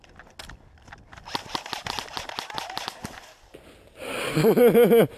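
Airsoft gun firing a rapid burst of about eight shots a second for under two seconds. About a second later comes a loud yell whose pitch wavers up and down rapidly, the loudest sound.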